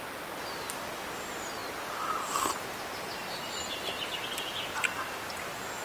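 Woodland birds calling over a steady background hiss: several short, high, falling chirps and a quick trill of short notes a little past halfway. A brief louder noise comes about two seconds in.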